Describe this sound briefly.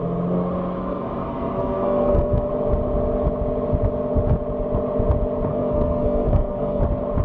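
Aston Martin V12 Vantage S's V12 engine and exhaust, modified with a power pack, heard close at the tail of the car. It cruises at steady revs.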